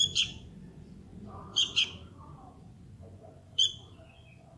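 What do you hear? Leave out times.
Sooty-headed bulbul fledgling begging for its parent.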